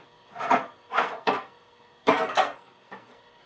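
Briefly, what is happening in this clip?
Hand tools being handled: irregular clinks, knocks and short rattles throughout.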